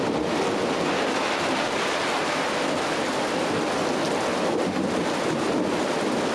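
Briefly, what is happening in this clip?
Heavy thunderstorm rain pouring steadily.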